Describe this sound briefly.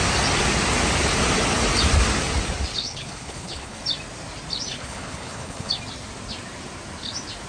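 Forest ambience.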